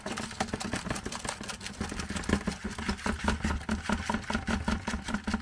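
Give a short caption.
Wet concrete mix pouring out of a plastic bucket into another plastic bucket: a gritty slide with many rapid clicks and knocks.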